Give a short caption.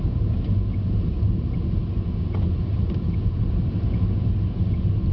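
Steady low rumble of a car driving along a slushy highway, heard from inside the cabin: engine and tyre noise.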